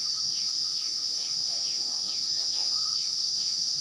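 Steady high-pitched insect trill, typical of crickets, running throughout, with a short falling chirp repeating about twice a second.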